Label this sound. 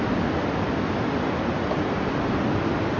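river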